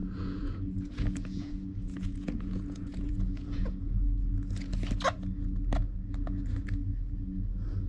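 Hands handling and turning a cardboard iPhone 12 Pro Max box: scattered rustles, scrapes and light taps, with a sharp click about five seconds in, over a steady low hum.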